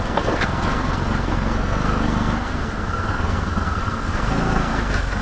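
Motorcycle engine running steadily as the bike is ridden over a rough, muddy, stony road, with a few light knocks.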